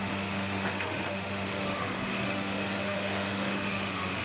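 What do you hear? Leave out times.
Liebherr R976 hydraulic crawler excavator working: its diesel engine runs under load with a thin steady whine over it.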